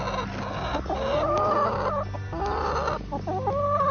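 A flock of chickens clucking and calling: several drawn-out, wavering calls, one after another.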